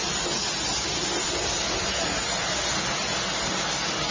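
High-pressure wash lance spraying a jet of water onto the side of a car to rinse it: a steady, even hiss.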